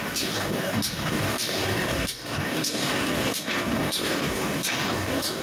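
BR (W) 0-6-0 pannier tank locomotive 1638 passing slowly at close range, with a regular beat of sharp strokes about twice a second over a steady mechanical running sound.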